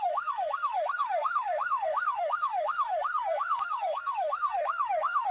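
Emergency-vehicle siren in a rapid yelp, its pitch rising and falling nearly three times a second.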